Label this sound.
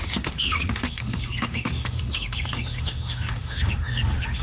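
chicks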